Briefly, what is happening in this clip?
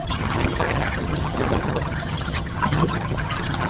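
Double-bladed kayak paddle strokes, the blades dipping and pulling through the water on alternate sides with repeated splashes and drips.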